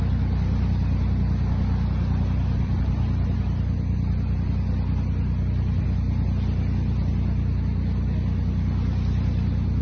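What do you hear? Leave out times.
Boat engine running at a steady low drone, with water noise over it.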